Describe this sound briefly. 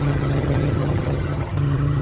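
A TVS Raider 125's single-cylinder engine pulling the motorcycle along the road. Its pitch rises as it accelerates and drops back several times.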